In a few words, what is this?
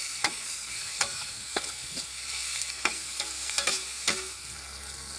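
frying food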